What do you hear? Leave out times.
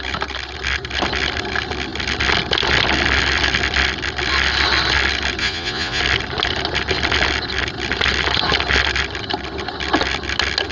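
Mountain bike riding over a rough dirt singletrack: a continuous rattle and rustle of the bike and the camera mount, with several sharp knocks as the wheels hit bumps.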